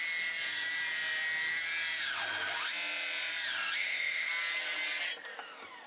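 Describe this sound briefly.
Makita plunge-cut track saw running on its guide rail, crosscutting a timber rafter.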